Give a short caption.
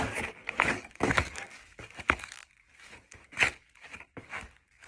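Cardboard shoebox being stamped and crushed under sneakers.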